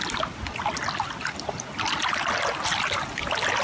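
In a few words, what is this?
paddling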